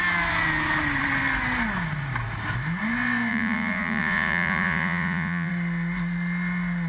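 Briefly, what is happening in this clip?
Yamaha R1 sportbike's inline-four engine heard from the bike's onboard camera at full throttle.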